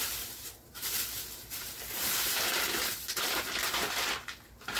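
Plastic snack bags crinkling as they are handled and shuffled, in irregular bursts, loudest from about two to three and a half seconds in.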